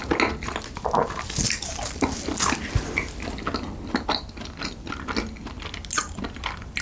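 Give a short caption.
Close-miked biting and chewing of a flaky croissant: crisp, crackly crunching of the pastry layers with wet chewing between bites.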